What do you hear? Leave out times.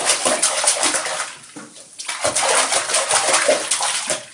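A baby splashing bathwater with both hands, slapping the water surface in a tub.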